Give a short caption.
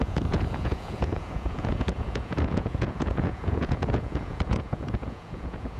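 Heavy wind buffeting on the microphone of a phone carried on a moving bike, over the steady rush of highway traffic.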